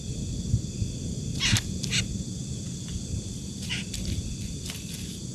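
Steady chorus of night insects in high, even tones, with a handful of short scratchy sounds about one and a half and three and a half seconds in as a wild quail is grabbed by hand in the grass.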